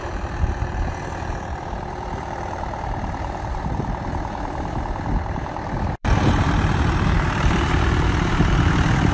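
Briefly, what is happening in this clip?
Mahindra 595 DI Turbo tractor's four-cylinder turbocharged diesel engine running steadily under load while it works a rear tillage implement through flooded paddy mud.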